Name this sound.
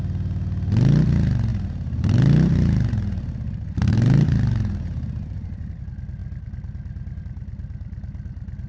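motorcycle exhaust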